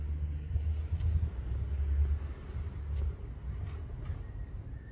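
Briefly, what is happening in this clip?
A car passing by.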